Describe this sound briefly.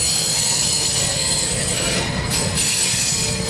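CN freight train of auto-rack cars approaching and passing close by, growing louder.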